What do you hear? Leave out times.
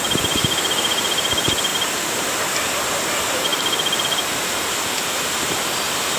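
An insect trilling in fast, even pulses.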